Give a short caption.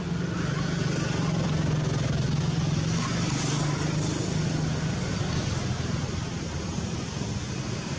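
Steady road traffic noise: a continuous low engine hum under a wash of hiss.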